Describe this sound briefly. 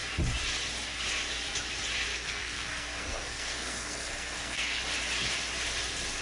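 Water running steadily into a bathtub for the puppies' rinse.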